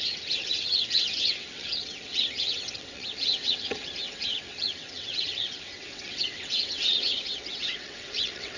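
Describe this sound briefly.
Small birds chirping and singing in rural morning ambience, many short calls throughout.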